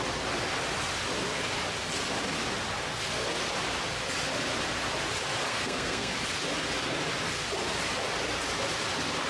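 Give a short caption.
Indoor swimming pool water: a steady rushing hiss of water lapping and splashing as a swimmer swims laps.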